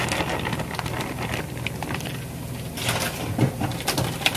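Rice and diced vegetables pouring from a plastic bag into a frying pan, the grains pattering onto the pan in scattered clicks over a steady faint hiss.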